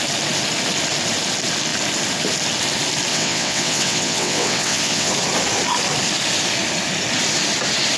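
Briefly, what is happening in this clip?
Cubed steak frying in oil in a cast-iron skillet, a steady sizzle, with the pieces stirred and turned by a utensil.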